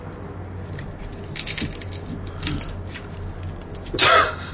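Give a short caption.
Handling sounds of food and utensils at a table: a few soft knocks and clicks.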